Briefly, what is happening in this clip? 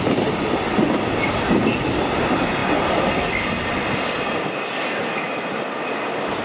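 Container freight train's wagons rolling past, wheels clattering over rail joints with a faint high squeal.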